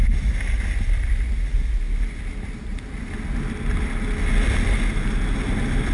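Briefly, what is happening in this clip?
Wind buffeting the microphone of a camera carried by a skier moving downhill, with the hiss of skis sliding and scraping over packed snow. The noise swells and eases unevenly as speed and turns change.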